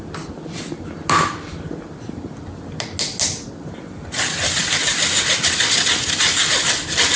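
A spoon scraping and tapping against a fine-mesh sieve, working flour through it: a steady scratchy rasp with rapid light ticks from about halfway through. Before that, a single knock about half a second in and a couple of clicks.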